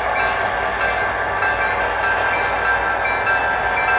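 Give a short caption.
HO-scale model diesel locomotive's onboard sound playing a steady diesel engine drone with a bell ringing in an even rhythm as the train pulls slowly out of the yard.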